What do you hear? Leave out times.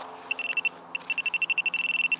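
Metal-detecting pinpointer probe beeping as it is swept over the ground to locate a buried target, an iron ring.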